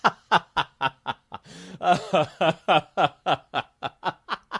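A person laughing in quick, high-pitched bursts, about four a second, with a short break near the two-second mark.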